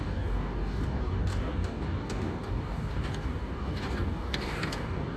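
Scattered light clicks and taps of charging cables and plastic connectors being handled and pressed into place inside a metal charging cabinet, irregular and clustered near the start and around four seconds in, over a steady low rumble.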